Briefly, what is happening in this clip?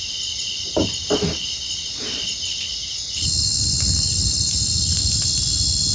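Steady chorus of night insects trilling in high, pulsing tones.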